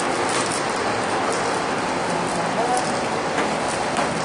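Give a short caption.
Small bell on a kitten's collar jingling in short, irregular tinkles as the kitten paws and bats at a toy on a string.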